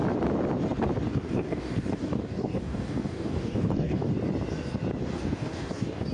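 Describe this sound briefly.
Double-stack intermodal well cars rolling past on steel wheels: a steady, loud rumble of wheels on rail with a constant fine clatter.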